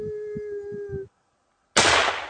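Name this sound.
gunshot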